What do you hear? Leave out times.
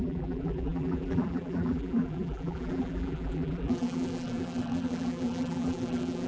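Jet ski engine running under way over the rush of water, its note holding steady for stretches.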